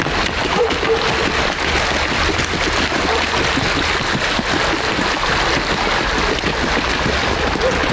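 A shallow stream running over stones, a steady dense crackling babble of water.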